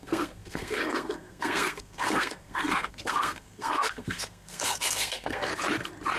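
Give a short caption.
Fingertips rubbing dried masking fluid off a black acrylic-painted paper page.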